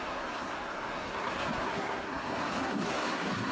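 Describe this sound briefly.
Shallow river current rushing steadily over a rocky riffle, heard close to the water.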